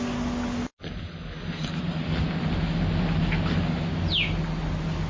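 Steady low mechanical hum, broken off by a cut a little over half a second in, then another steady hum. Near the end, two short calls of a bird that fall quickly in pitch.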